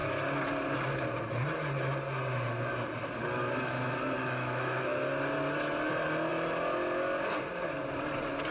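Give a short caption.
Citroen C2 rally car's engine heard from inside the cabin, revving hard and climbing in pitch, with repeated sudden drops as the driver changes gear and lifts for corners. Loud road and tyre noise runs underneath.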